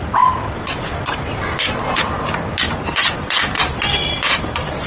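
Steel tumbler clinking and knocking against a plate and a bowl as grated raw mango is scooped up and tipped out, a string of irregular sharp clicks.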